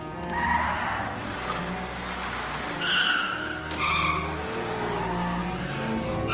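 Car tyres squealing in several short bursts, about four in all, over the steady low drone of engines running hard.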